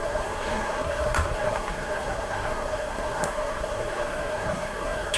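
Three short clicks about two seconds apart, over a steady faint hum: a computer mouse being clicked while paging through a document.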